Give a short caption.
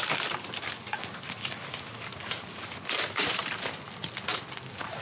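Dry brushwood crunching and snapping in irregular sharp cracks, several over the span.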